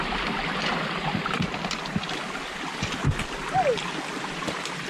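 Shallow creek running over rocks, a steady water noise, with a few sharp knocks from boots and trekking-pole tips striking the wet stones as hikers step through it.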